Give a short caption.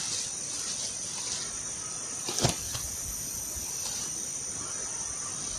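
Insects droning steadily at a high pitch, faint.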